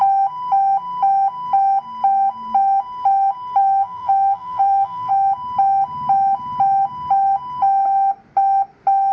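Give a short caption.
The 200-watt PA siren of an ambulance light bar runs through its tones.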